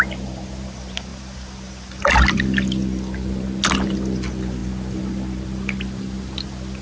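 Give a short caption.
Small splashes and plops in the water right by the microphone, in short sharp bursts.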